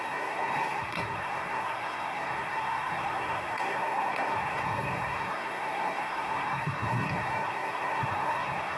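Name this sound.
hiss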